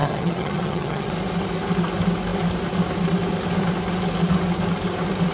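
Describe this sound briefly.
Electric food processor running steadily, its blade grinding a dry ground-nut mixture in the bowl.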